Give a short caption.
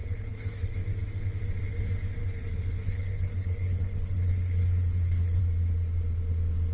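Porsche 996 Turbo's twin-turbo flat-six running steadily while driving, heard from inside the cabin as an even low drone.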